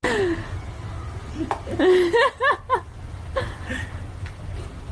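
Human voices chuckling: a cluster of short rising-and-falling laughing notes about one and a half to two and a half seconds in, with a few faint clicks around them.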